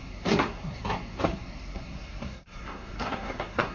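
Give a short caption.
Sheet-metal electrical box and its mounting hardware being handled.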